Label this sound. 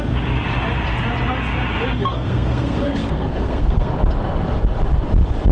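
wind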